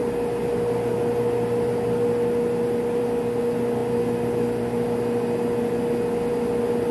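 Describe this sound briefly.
Steady machinery drone in a ship's machinery space, a constant hum that holds one pitch without change.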